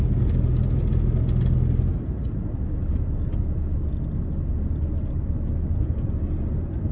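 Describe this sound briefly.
Car driving on a road.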